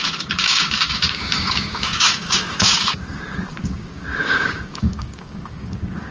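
Aluminium foil crinkling and rustling as it is handled and smoothed out, with a sharp knock about three seconds in, then quieter rustling.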